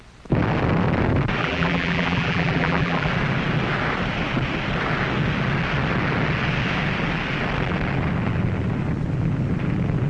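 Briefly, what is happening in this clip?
Roar of an atomic explosion on an old film soundtrack.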